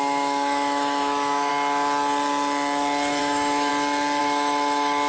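Ryobi 25cc two-stroke handheld jet fan gas blower running steadily at full throttle: one high, even engine note with a high airy hiss from the fan.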